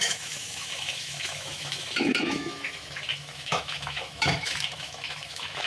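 Hot water splashing and pouring as half-boiled rice is tipped into a metal cooking pot, with a few sharp knocks of utensils against the pot.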